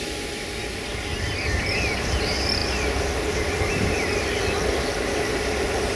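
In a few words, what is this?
birds and insects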